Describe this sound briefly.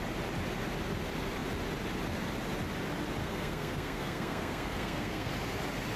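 Loud, steady rush of a fast, turbulent mountain stream in spate.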